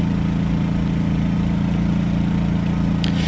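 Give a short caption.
A steady low engine hum, like an idling engine, with a faint hiss over it.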